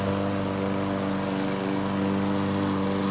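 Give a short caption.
Gas walk-behind lawn mower's small engine running steadily under load as it cuts knee-high grass.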